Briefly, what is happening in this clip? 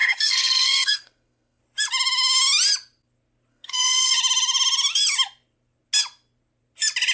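Otter calling.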